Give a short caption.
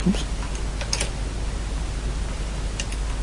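Light metallic clicks from a MADAS 9E mechanical calculator's division mechanism as its cancel-division button and levers are worked by hand. A few separate clicks come at uneven intervals.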